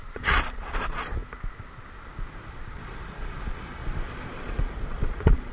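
Skis hissing and scraping across packed snow in two turns about half a second and half a second in, over a low rumble of wind on the microphone, with a few sharp knocks near the end.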